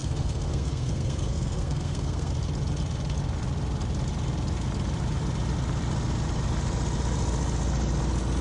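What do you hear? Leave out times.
A classic Volkswagen Beetle driving past on a gravel road, its air-cooled engine running with a low, steady rumble and its tyres crackling over the gravel.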